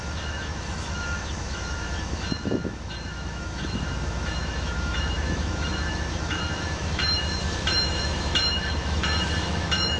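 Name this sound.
freight train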